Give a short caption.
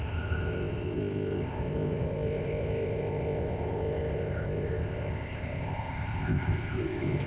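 John Deere mini excavator's diesel engine running steadily while the arm and bucket are worked over a trench.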